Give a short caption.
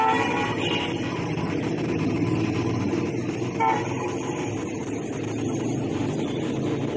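WDP4D diesel-electric locomotive running as a light engine, its EMD 16-cylinder two-stroke engine giving a steady rumble as it draws away.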